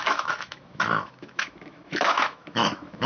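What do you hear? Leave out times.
A person's voice making ugly pig noises in short, irregular bursts, voicing the toy pigs.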